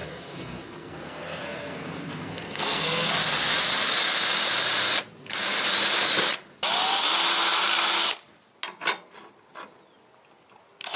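Power drill with a twist bit boring an extra screw hole through a metal curtain rail. The drill runs in bursts, spinning up at each start and stopping briefly twice. It pauses for a couple of seconds with a few clicks, then starts again near the end.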